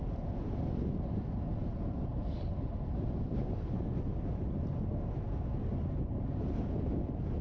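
Wind rushing over the microphone while cycling along a gravel path, a steady low rumble.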